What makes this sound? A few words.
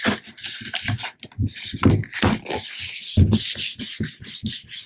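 paper rubbing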